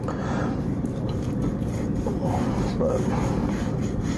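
A large knife sawing back and forth through a smoked bone-in pork sirloin roast, the blade rubbing through the peppery crust and meat with soft, repeated strokes.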